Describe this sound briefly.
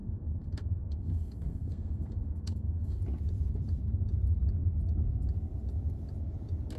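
Steady low rumble of a car's engine and tyres heard from inside the cabin while driving.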